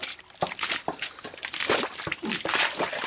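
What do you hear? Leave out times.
Hands groping and digging through wet mud and shallow muddy water: irregular sloshing and squelching.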